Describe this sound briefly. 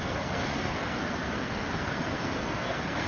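Waterfall cascades in flood, muddy water pouring over rock ledges and churning in the pool below, a steady rush of falling water.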